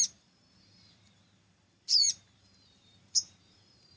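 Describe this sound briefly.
Little spiderhunter (sogok ontong) calling.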